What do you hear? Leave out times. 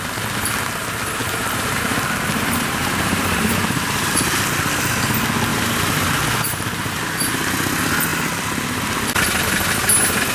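Vehicle engines running at low speed, over a steady hiss of rain on the wet road.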